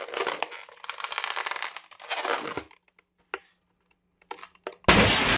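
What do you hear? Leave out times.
Hands squeezing and twisting an inflated latex modelling balloon.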